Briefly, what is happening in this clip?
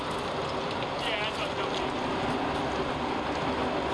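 Fire engine's diesel engine running steadily beside a hydrant.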